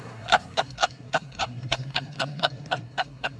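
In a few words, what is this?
car engine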